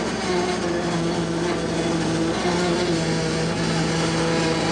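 Fishing boat's engine and deck hauling machinery running with a steady hum while the purse seine is hauled aboard.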